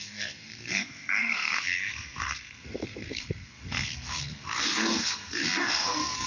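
Motocross dirt bike engines revving and blipping in irregular bursts as riders race the track.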